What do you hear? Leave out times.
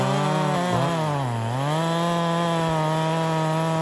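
Two two-stroke chainsaws running at the same time, their engine notes rising and falling as they rev and pull down, one note crossing the other.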